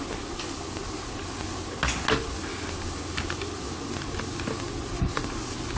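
A Casio fx-570ES PLUS calculator being set down on the paper, with one sharp knock about two seconds in and a few faint handling knocks after, over a low steady room hum.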